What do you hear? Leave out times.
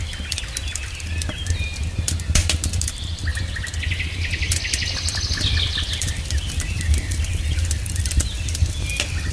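Wood campfire crackling.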